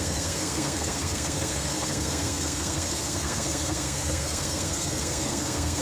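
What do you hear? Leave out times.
Kartar combine harvester running steadily at work, a constant engine and machinery drone with a strong hiss, as grain streams from the auger into the grain tank.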